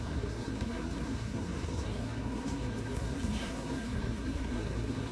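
A steady machine hum with several fixed tones over an even noise, and a few faint ticks.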